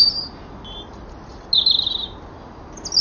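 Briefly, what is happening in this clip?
A songbird singing a long series of varied, high-pitched phrases with rapid trills and pitch glides, separated by short pauses, over a faint steady hiss.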